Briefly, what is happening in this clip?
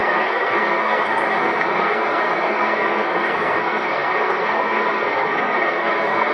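Steady crowd applause in an old archival speech recording, played back over loudspeakers, with two brief dropouts in the recording.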